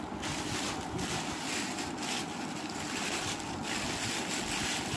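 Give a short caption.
Irregular rustling and handling noises over a steady background hiss, as things are searched through and picked up.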